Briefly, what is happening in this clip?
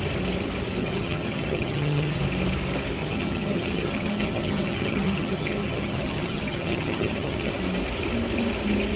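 Water splashing and trickling steadily down a rock-style patio fountain.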